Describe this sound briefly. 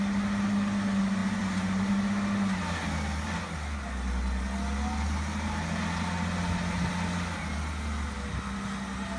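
Cat 950F Series II wheel loader's six-cylinder diesel working a dirt pile.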